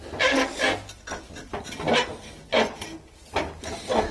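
A series of short rubbing and scraping handling sounds, about six in four seconds, each brief and separate.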